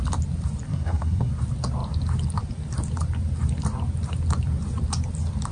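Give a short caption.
A Shih Tzu chewing and gnawing with its head down at its front paws.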